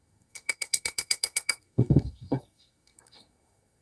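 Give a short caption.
Rapid light hammer taps on a nail used as a punch against a small steel door hinge's knuckle, the metal ringing with each strike.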